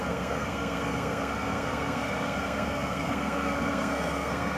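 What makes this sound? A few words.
swather engine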